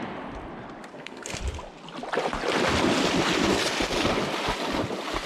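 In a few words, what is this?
shotgun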